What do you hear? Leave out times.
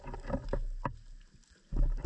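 Underwater sound picked up by a submerged camera.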